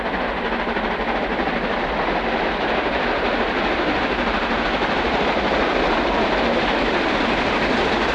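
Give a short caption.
Steam locomotive working hard with a heavy train, its exhaust beating rapidly, growing steadily louder as it approaches and passes close by.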